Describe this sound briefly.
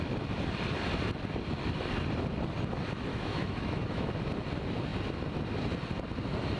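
Steady wind rush blasting the camera's microphone on a Yamaha XTZ 150 Crosser motorcycle riding at highway speed in strong, gusty wind, with the bike's running mixed in underneath.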